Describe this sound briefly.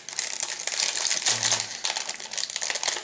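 A small clear plastic packaging bag crinkling and rustling in the hands as it is opened to take out a model kit's rubber tyres, in dense, irregular crackles.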